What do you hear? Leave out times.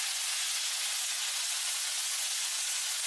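Spring rolls deep-frying in hot oil in a pan, a steady sizzle of oil bubbling around them.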